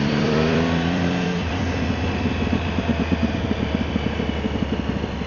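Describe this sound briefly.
2008 Triumph Speed Triple's 1050 cc three-cylinder engine revving up as the bike accelerates.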